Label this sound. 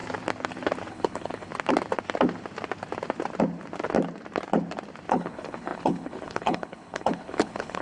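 hatchet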